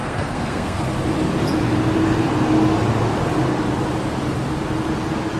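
Street traffic: a vehicle's engine hum over road noise, growing louder toward the middle and then fading as it passes slowly.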